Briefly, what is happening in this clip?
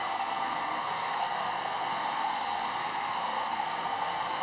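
Homemade turbojet built from a T3/T4 turbocharger with a propane-fired combustor, running steadily: a loud, even rush of air and combustion with a high, multi-toned turbine whine over it.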